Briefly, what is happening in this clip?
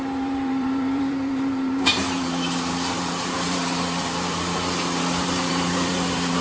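Autec 260 in-bay automatic car wash running its cycle.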